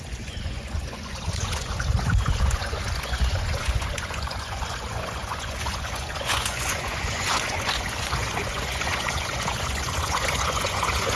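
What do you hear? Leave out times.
Shallow creek water trickling over rocks.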